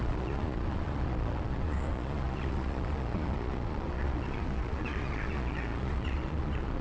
Ahlen, Bahnhof, Germany - sound of trains passing...
waiting at the platform...
Kreis Warendorf, Nordrhein-Westfalen, Deutschland